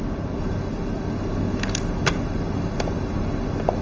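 Steady low background hum of room tone, with a few faint light taps about two seconds in and again near the end.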